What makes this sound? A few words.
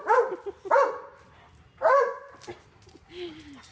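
dog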